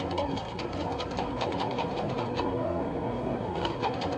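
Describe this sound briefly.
A hamster chewing and gnawing food: very fast, fine crunching clicks in long runs, broken by a few short pauses.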